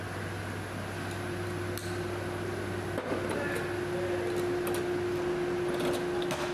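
Sharp metallic clicks of clecos being snapped into the holes of an aluminium flaperon skin and plastic wingtip with cleco pliers, several at irregular intervals. Behind them runs a steady shop hum that grows stronger about halfway through.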